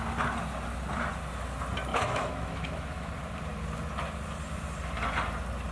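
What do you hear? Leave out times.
Volvo EC210BLC excavator's six-cylinder diesel engine running steadily while the machine digs, with scattered sharp knocks and cracks from the bucket working the ground.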